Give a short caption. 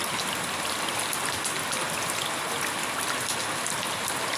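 Steady rain falling on a hard surface, with many single drops ticking through the hiss.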